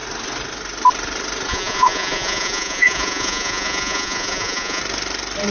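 Old film projector clattering steadily, with countdown-leader beeps: three short beeps a second apart, then a higher-pitched beep about a second later.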